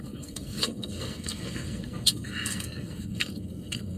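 A person chewing a mouthful of Mongolian beef, with a few faint, sharp clicks scattered through, over a low steady hum.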